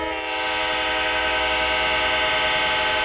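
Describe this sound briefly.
Nathan K5LA five-chime air horn on the arriving diesel passenger locomotive.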